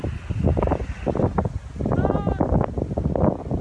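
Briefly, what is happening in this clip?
Wind buffeting a phone's microphone in gusts.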